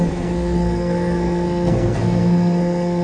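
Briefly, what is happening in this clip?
Hydraulic metal-chip briquetting press running: a steady hum from its electric motor and hydraulic pump that grows louder and softer by turns as the press works through its cycle, with a few short knocks.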